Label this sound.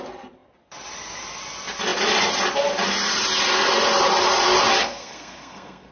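drill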